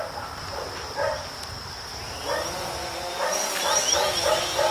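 A quadcopter drone's motors spin up with a rising whine about two and a half seconds in as it lifts off, then settle into a steady hum while it hovers. Dogs give short yips and whimpers.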